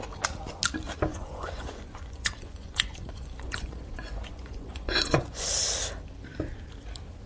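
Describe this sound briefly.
Close-miked chewing of a mouthful of chow mein noodles.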